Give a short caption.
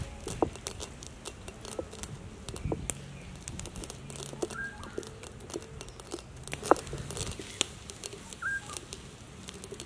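Stone roller crushing peppercorns on a flat grinding stone: a low gritty rolling of stone on stone with many sharp cracks and crackles as the peppercorns break.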